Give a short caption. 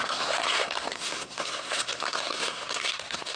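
A paper envelope being torn open by hand: dense crinkling and ripping paper with many small sharp crackles.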